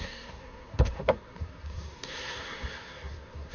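Handling noise: a few sharp knocks and clicks, two of them close together, then a stretch of rustling.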